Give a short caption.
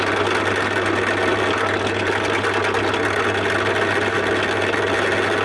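Drill press motor running while a twist bit bores small magnet holes into a mahogany block.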